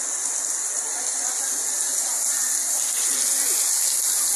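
Heavy rain falling steadily, spattering on the flooded pavement and the market's tarp awnings, growing a little louder after about three seconds.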